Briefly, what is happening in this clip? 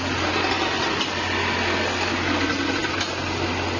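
Can filling line machinery running steadily: the rotary can-feeding turntable, filling turntable and can conveyor.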